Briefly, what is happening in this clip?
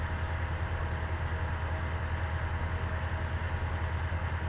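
A steady low hum with an even hiss over it, unchanging in level and pitch, with a faint steady higher tone.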